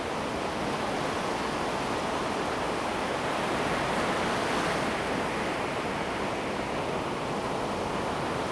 永安海濱公園, Xinwu Dist., Taoyuan City - high tide time
on the beach, high tide time, sound of the waves
Zoom H2n MS+XY
Xinwu District, Taoyuan City, Taiwan, August 2017